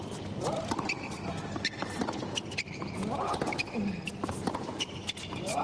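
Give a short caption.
Tennis rally on a hard court: sharp, irregular pops of the ball coming off the rackets and bouncing on the court, over the murmur of a stadium crowd.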